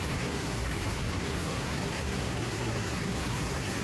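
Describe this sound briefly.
Steady rush of a large waterfall's water.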